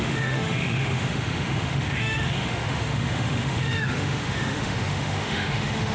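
Kitten meowing four times, short high calls that rise and fall in pitch, about one and a half seconds apart, over a steady low hum.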